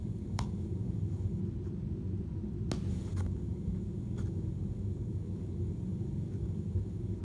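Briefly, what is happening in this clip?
Scissors snipping through stiff paper card, a scattered series of short sharp snips with pauses between them, over a steady low hum.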